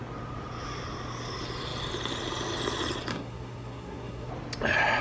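A long slurping sip from a ceramic mug, lasting about three seconds and stopping abruptly, over a steady low hum. Near the end comes a sudden sharp click, the loudest moment, followed by a brief sound with several tones.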